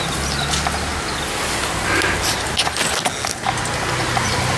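Low steady hum of distant road traffic, with four sharp clicks in quick succession about two and a half seconds in.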